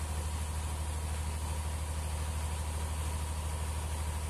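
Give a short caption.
Sawmill engine idling with a steady, deep, even drone, no cut under way.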